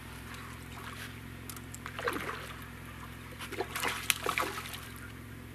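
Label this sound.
fish splash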